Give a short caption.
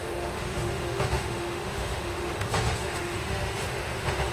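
Hitachinaka Seaside Railway KiHa 11 diesel railcar running at speed, heard from inside the car. The diesel drone and rumble are steady under a constant hum, and the wheels click over rail joints at uneven intervals.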